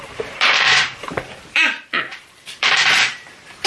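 Stiff cardboard flashcards being handled and set down on a wooden table, with rustling and light taps. One short vocal sound comes about halfway through.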